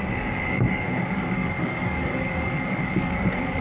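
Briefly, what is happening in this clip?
A 1,500 rpm refrigeration vacuum pump running steadily with a hum and a thin high tone, the AC system already pulled down to vacuum. Three short clicks stand out over it.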